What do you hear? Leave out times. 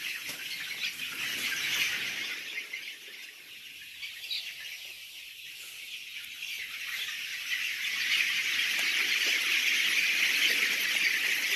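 A large flock of young Australorp and Rhode Island Red chickens peeping and clucking together in a dense, continuous chorus.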